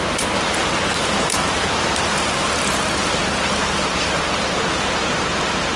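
Steady outdoor city noise: a low rumble and hiss of wind and distant traffic, with two sharp ticks in the first two seconds.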